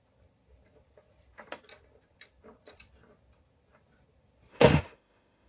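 Small clicks of pliers and a metal MC4 connector pin being handled on a solar cable, scattered and faint, with one louder knock about four and a half seconds in.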